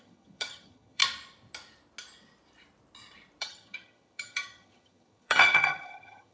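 A utensil scraping and tapping against a white plate as mushroom mixture is scraped off onto pastry, in short sharp clinks every half second or so. Near the end come a louder, longer clatter of dishes and then a single knock.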